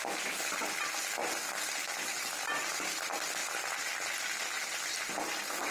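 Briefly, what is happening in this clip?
Sliced shallots and curry leaves sizzling in hot oil in a kadai for a sambar tempering, stirred with a metal spatula that clicks and scrapes against the pan.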